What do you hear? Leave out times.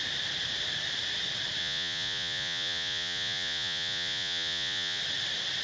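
A chorus of insects keeps up a steady, unbroken high drone.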